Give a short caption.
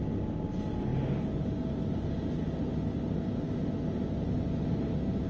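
Steady rumble of a bus's engine and tyres on the road, heard from inside the cabin.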